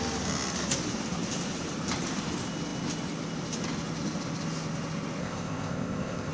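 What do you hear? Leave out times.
Cabin sound of a MAN 18.240 single-deck bus on the move: its six-cylinder diesel engine running, its pitch slowly rising and falling as the bus pulls away and changes speed, with scattered clicks and rattles.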